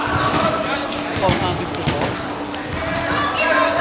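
Indoor football match sound: a ball kicked sharply a couple of times, around the middle, amid distant players' calls in a sports hall, over a steady hum.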